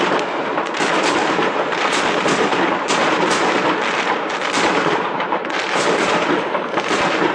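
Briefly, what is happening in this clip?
Fireworks display going off in a dense, continuous barrage: many sharp bangs in quick succession from bursting aerial shells, with no let-up.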